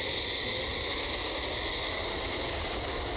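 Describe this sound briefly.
Boeing 787-8 Dreamliner's Rolls-Royce Trent 1000 turbofans at high thrust as it accelerates down the runway.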